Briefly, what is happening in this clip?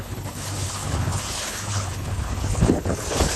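Wind buffeting the microphone over a boat under way while trolling: a Mercury outboard motor running steadily and the rush of its wake water.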